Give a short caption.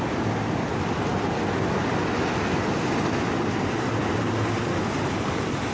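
Ocean surf washing in steadily.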